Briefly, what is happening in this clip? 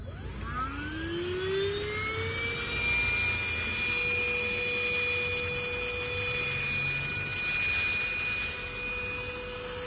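Jetzt V10 PRO UV corded dust-mite vacuum cleaner switched on: its motor spins up with a rising whine.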